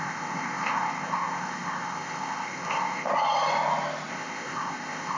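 A single short, sudden breath noise from a person, starting a little past halfway and fading over about a second, over faint room noise.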